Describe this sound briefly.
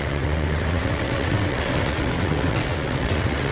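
Hitachi ZX870LCR demolition excavator working: its six-cylinder Isuzu diesel runs steadily under load while the crusher on the long-reach boom breaks up reinforced concrete. Sharp cracks and clatter of breaking concrete and falling debris are heard throughout.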